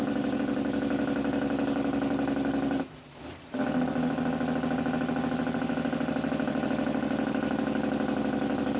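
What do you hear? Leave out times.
Semi truck's diesel engine heard from inside the cab, a loud steady drone as it pulls in gear.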